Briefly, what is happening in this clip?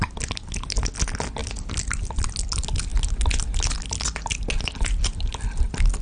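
Close-miked ASMR mouth sounds: a dense run of wet lip smacks, tongue clicks and licking.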